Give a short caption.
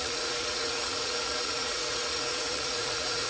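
Bowl-lift electric stand mixer running at high speed with a constant motor whine, whipping a homemade marshmallow mixture.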